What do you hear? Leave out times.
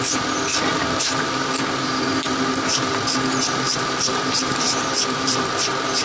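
A valve being hand-lapped into a cast-iron Yanmar YM240 cylinder head.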